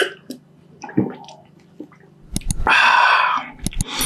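Wet mouth and swallowing sounds after a gulp of ginger lemon juice. About two and a half seconds in comes a loud, long breathy exhale, and near the end a brief high glass clink.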